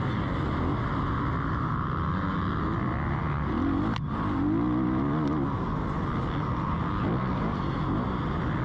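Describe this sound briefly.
Motocross bike engine heard close up from the bike as it is ridden hard, revving up and dropping off over and over through the gears, with wind rush.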